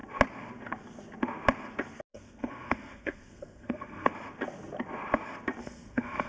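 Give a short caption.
Drain camera push rod being fed by hand into a 100 mm PVC pipe.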